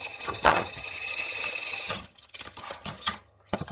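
A Pokémon collector's coin clattering and ringing on a tabletop with a rapid rattle, settling about two seconds in, followed by a few light clicks of plastic packaging being handled.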